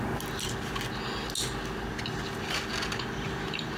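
A person biting into and chewing a mouthful of meat lover's pizza: scattered wet mouth clicks and crunches, the loudest a single sharp crunch about one and a half seconds in.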